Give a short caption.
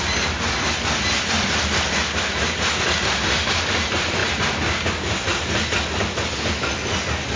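Loaded covered hopper cars of a freight train rolling past: a steady rumble with rapid clicking from the wheels on the rails.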